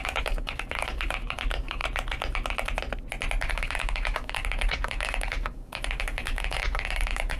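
Fast typing on a Cidoo V75 mechanical keyboard, a dense run of key clacks. It is the pre-built, factory-lubed board at first, then after a short break about three seconds in, a custom-built one with blue keycaps.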